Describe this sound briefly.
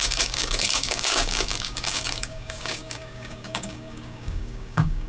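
A trading-card pack's wrapper being crinkled and torn open by hand.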